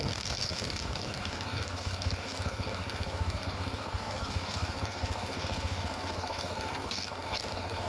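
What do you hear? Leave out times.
Motorcycle engine running while the bike rides a dirt trail, with heavy road and wind noise at the handlebars.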